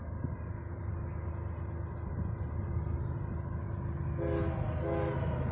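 Canadian Pacific GE ES44AC diesel locomotive approaching with a low, steady rumble. About four and a half seconds in, its multi-chime air horn sounds in short blasts.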